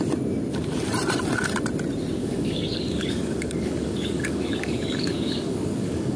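Outdoor ambience: a steady low rumble of background noise, with faint short bird chirps scattered through it.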